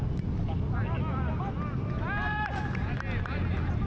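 Footballers shouting short calls to one another on the pitch, with one longer held shout about halfway through and a few sharp knocks, over a steady low rumble.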